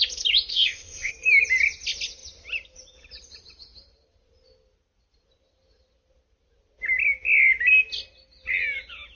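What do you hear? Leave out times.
Birdsong.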